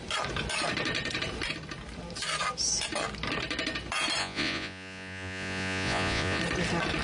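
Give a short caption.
Metal spoon stirring sugar into sweet-and-sour sauce in a metal pan.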